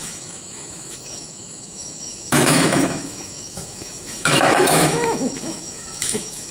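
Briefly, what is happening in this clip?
A person eating with chopsticks from porcelain bowls. There are a few light clicks of chopsticks against the bowls.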